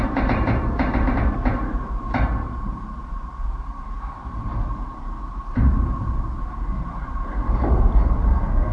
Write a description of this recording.
Dual contact microphone recording of a metal fence, placed beneath a large willow tree. Tree branches are swaying in the wind and brushing against the fence, resulting in random reverberating percussive sounds. Also, a nearby highway traffic sounds are heard through the fence as a persistent resonant drone.